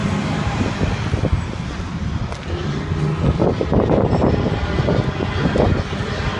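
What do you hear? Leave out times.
Wind buffeting a phone's microphone outdoors, a steady low rumble.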